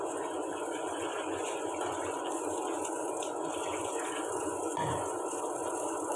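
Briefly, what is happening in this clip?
Kitchen tap running steadily onto a metal pot being washed by hand in the sink.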